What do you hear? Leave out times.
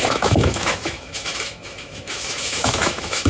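A cat scrambling about inside a cardboard box: paws thumping and scratching on the cardboard, with rustling.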